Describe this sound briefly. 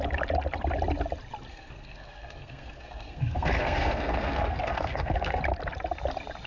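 Scuba diver's regulator exhausting underwater.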